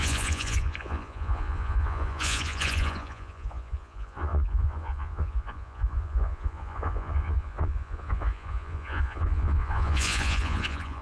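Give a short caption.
Whitewater sloshing and splashing against a foam surfboard and the camera on its nose, over a constant low buffeting rumble. Three louder rushes of spray break over the board.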